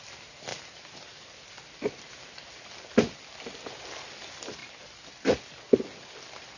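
Raindrops dripping onto a surface close to the microphone: about six sharp, irregularly spaced taps over a faint steady hiss of rain.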